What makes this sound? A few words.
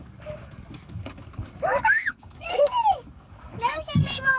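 squeals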